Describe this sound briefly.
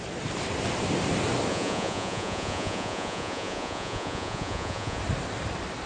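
Small sea waves breaking and washing up a sandy beach.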